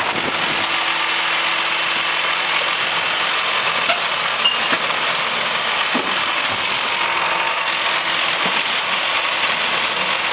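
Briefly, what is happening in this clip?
Mack LEU garbage truck's diesel engine idling steadily while recyclables are tipped by hand from plastic bins into the McNeilus rear-loader hopper. Bottles, cans and paper clatter in, with several sharp knocks.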